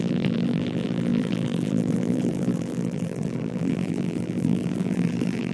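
A motor vehicle's engine running with a steady hum that wavers in pitch in the second half and slowly fades.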